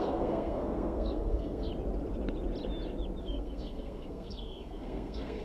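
Small birds chirping, many short high calls coming every fraction of a second, over a steady low background rumble.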